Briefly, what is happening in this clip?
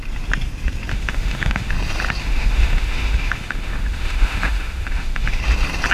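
Skis sliding and scraping over groomed, packed snow during a downhill run, with wind rumbling on the microphone and many short sharp clicks and scrapes throughout.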